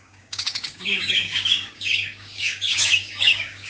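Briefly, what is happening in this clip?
A flock of budgerigars chirping and chattering continuously, with wing flaps as birds fly about the aviary.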